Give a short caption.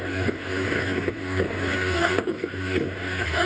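Outboard motor of a racing powerboat running at speed with a steady low drone, mixed with the rush of water and spray and irregular knocks as the hull hits the waves.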